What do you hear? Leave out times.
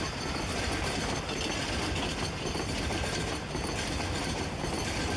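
Passenger coaches of an express train rolling past at speed, their wheels clicking in a steady clickety-clack.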